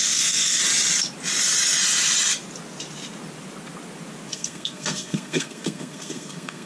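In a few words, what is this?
aerosol spray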